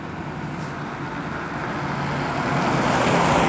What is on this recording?
Soundscapes > Urban
What: Car passing by sound Where: in Hervanta, Tampere on a cloudy day Recording device: samsung s24 ultra Purpose: School project